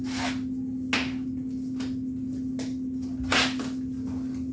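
Soft slaps and swishes of hands and forearms meeting and brushing in a fast hubud partner flow drill, a handful of quick irregular contacts, over a steady low hum.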